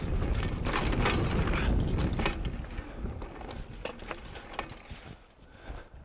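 Mountain bike ridden fast down a dirt forest trail: a loud rumble of tyres over the ground with many sharp knocks and rattles from the bike. It fades away over the second half as the bike slows to a stop, leaving a few light knocks.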